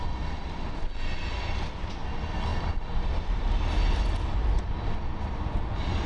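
Wind buffeting the camera's microphone: a loud, steady low rumble with a rushing noise over it.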